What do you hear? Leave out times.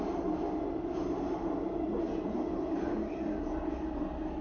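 Subway train rolling along its tracks through a tunnel: a loud, steady rumble with a droning hum, and light rail clicks throughout.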